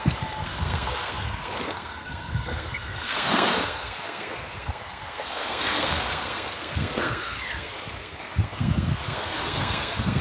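Small waves lapping and washing onto a sandy, pebbly shore, swelling a few times. Wind rumbles on the microphone at the start and near the end.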